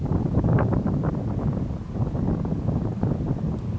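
Gusty wind buffeting the microphone outdoors: an uneven low rumble with ragged gusts.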